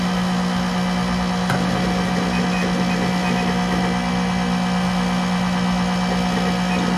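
Macintosh SE running with its external 30 MB hard drive: a steady hum of fan and drive noise, which the owner calls very loud and believes abnormal. A faint click about two seconds in.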